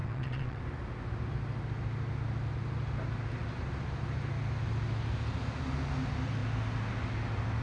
Snug Harbor
Jetty. waves, distant industry, traffic, passing ship
NY, USA, 13 January 2012